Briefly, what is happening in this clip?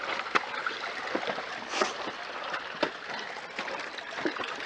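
Stream water trickling over rocks, with irregular footfalls and scuffs of runners climbing wet stone steps.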